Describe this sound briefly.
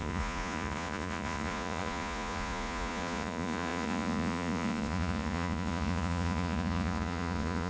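Diesel engines of a knuckle-boom crane truck and a flatbed delivery truck running at idle, a steady hum.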